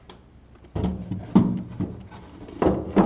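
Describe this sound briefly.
Irregular knocks and thuds of a skid-steer's overhead cab panel, which carries gauges and speakers, being handled and pushed up against the cab frame.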